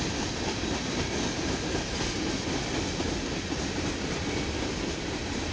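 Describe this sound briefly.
Norfolk Southern manifest freight train's tank cars and covered hopper cars rolling steadily past, steel wheels running on the rails.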